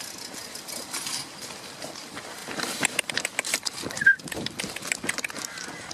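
Goats' hooves clicking and scuffing irregularly on an asphalt path as the goats trot and walk, the clicks thickest in the second half. A brief high chirp about four seconds in.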